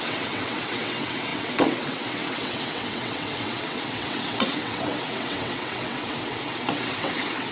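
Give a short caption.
Bitter gourd pieces frying in a tomato masala in a pan: a steady sizzle, with a spatula stirring and knocking against the pan a handful of times.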